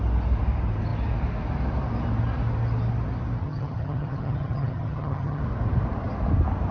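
Street traffic at a city intersection: a steady wash of vehicle noise with a continuous low engine hum underneath.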